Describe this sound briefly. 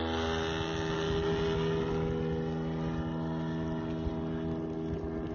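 Propeller engine of a fixed-wing attack drone droning as it flies low overhead.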